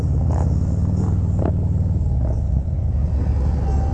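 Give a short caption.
Harley-Davidson V-twin motorcycle engine running under the rider at road speed, heard with wind rumble on the rider's mic.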